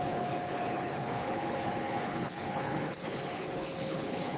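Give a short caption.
Automatic A4 roll-to-sheet cutting and inline ream-packing line running: a steady mechanical din with a few held tones, broken now and then by short bursts of hiss.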